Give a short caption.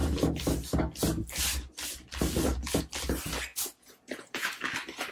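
A plastic-covered diamond painting canvas with its paper backing being handled and rolled backwards to flatten it: irregular crinkling and rustling of plastic film and paper, with occasional thumps against the table.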